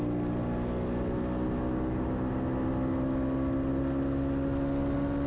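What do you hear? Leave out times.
Motor scooter's engine running under way, its note climbing slowly and dropping back several times as the rider accelerates and changes gear, over a steady rush of wind and road noise.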